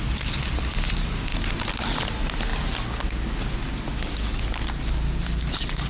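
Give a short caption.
Brown paper food wrapper crinkling and crackling as it is unfolded by hand, in many irregular sharp crackles, over a steady low background rumble.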